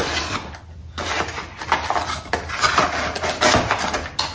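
A small perfume box being handled and opened: rustling packaging with several sharp clicks and taps at irregular moments.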